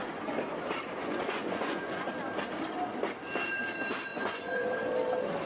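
Wooden railway carriages rolling slowly past on steel rails, the wheels clacking over rail joints at a regular beat. Thin, steady wheel squeals come in over the second half.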